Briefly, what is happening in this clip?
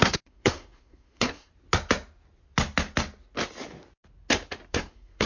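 Fingernails tapping and clicking on silicone and plastic fidget toys.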